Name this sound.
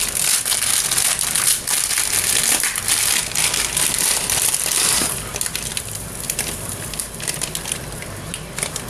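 crackling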